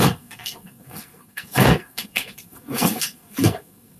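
Four short bumps and knocks of objects being handled and set down, the loudest near the start and about two seconds in.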